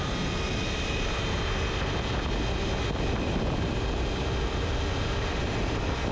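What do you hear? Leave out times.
Talaria Sting R electric dirt bike under way: steady wind rushing over the camera microphone, with a thin whine from the electric motor and drivetrain that shifts slowly in pitch as the speed changes.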